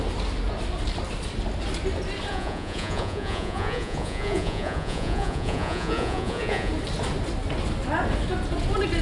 Ostbahnhof - Underground
Underground system at Berlin Ostbahnhof. Aporee Workshop CTM.
Berlin, Germany, 2 February 2010, ~16:00